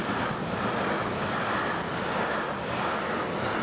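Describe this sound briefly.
Container freight train approaching and passing at speed close by.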